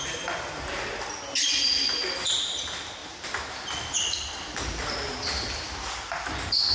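Table tennis ball rally: a string of sharp, ringing ticks as the ball strikes the bats and the table, irregularly spaced at one to two hits a second.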